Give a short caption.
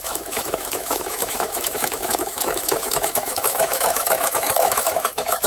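Wire balloon whisk beating a wet flour batter in a glass bowl: fast, continuous strokes with wires clicking against the glass and the batter sloshing.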